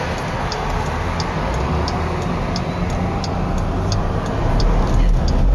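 Car turn signal clicking steadily, about three clicks every two seconds, as the car turns in, over the low rumble of the car's cabin on the road.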